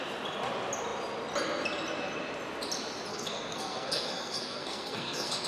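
Basketball shoes squeaking on the hardwood court during play: many short, high squeaks, thickest in the second half, over a steady arena hubbub.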